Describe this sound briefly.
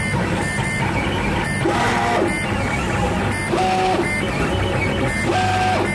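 Prusa i3 MK2S 3D printer's stepper motors whining as they move the pen head over a steady low hum.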